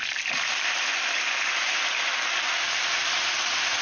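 Water spinach stir-frying in hot lard in an iron wok: a loud, steady sizzling hiss.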